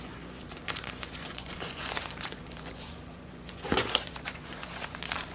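A small candy bag and its wrapped candies crinkling and crackling faintly as they are handled, with a couple of sharper crackles about three and a half seconds in.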